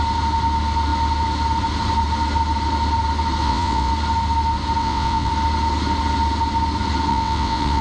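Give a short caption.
Cessna 172P cabin noise in flight, heard through the intercom audio feed: the steady low drone of the four-cylinder piston engine and propeller, with a steady high whine running under it.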